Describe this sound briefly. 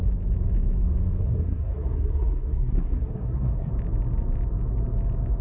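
Steady low rumble of road and engine noise heard inside a moving car's cabin, with tyre noise over the road surface.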